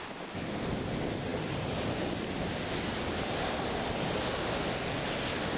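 Storm wind buffeting the microphone over rough water: a loud, steady rush of noise that sets in about half a second in, after a brief lull.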